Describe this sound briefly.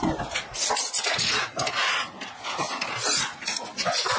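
Irregular clicks, knocks and light metallic rattles of hand work at a ceiling from a stepladder: a tape measure and marker being handled against the plasterboard while marking out downlight positions.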